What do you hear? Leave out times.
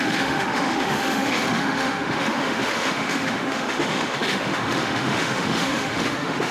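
Passenger train rolling along the tracks, wheels clicking over the rail joints in a steady rumble.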